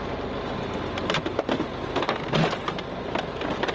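Farm tractor engine running, with irregular sharp cracks and crunches over it.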